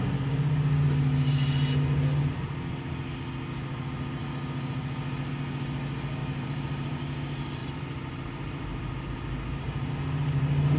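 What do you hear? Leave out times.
2016 Doosan DX255LC tracked excavator's diesel engine running steadily while the boom and arm are worked hydraulically.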